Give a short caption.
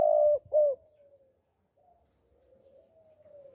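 Spotted dove cooing.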